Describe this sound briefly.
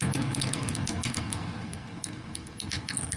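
Computer keyboard typing.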